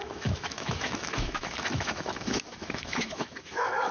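A scuffle: a rapid run of blows and heavy thuds, about half a dozen deep hits among sharper knocks, with a voice crying out near the end.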